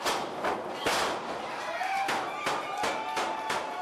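Sharp bangs of bodies hitting a wrestling ring's canvas, one loud one about a second in and several more later, with people shouting over them.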